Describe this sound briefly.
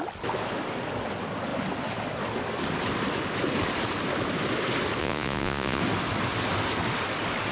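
Fast-flowing river water rushing.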